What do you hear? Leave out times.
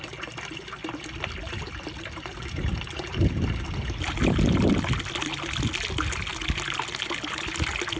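Water steadily trickling and splashing into a koi pond from an inflow, under a faint steady hum.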